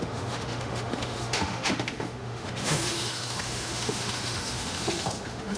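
Water running from a tap for about two and a half seconds, starting abruptly about halfway through, after a few light knocks.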